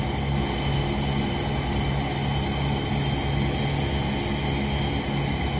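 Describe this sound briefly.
Steady drone of a B-29 Superfortress's Wright R-3350 radial engines and propellers, heard from inside the fuselage as the bomber climbs out.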